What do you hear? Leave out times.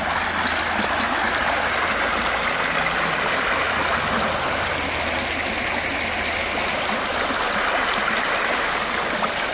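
Nabão River water running over rocks: a steady rushing stream.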